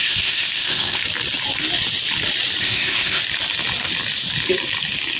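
Conch shells roasting over embers, the juices inside them boiling with a faint sizzling hiss and scattered small crackles, and one sharp pop about three and a half seconds in.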